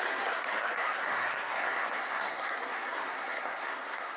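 Audience applauding, a dense patter of many hands clapping that gradually dies down.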